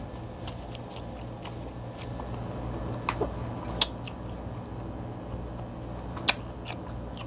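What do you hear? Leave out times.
King crab legs being cracked, picked and snipped with scissors: scattered sharp clicks and cracks of shell, with some wet squishing of meat, over a steady low hum.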